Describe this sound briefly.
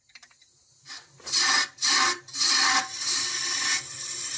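A turning tool cutting a small spinning wooden blank on a wood lathe.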